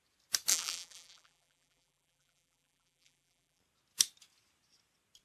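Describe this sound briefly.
Side cutters snipping parts off a plastic model kit's sprue.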